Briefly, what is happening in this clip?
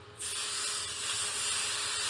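Ice water from a soaked rag hissing into steam on freshly laid, still-hot weld beads on a steel axle tube.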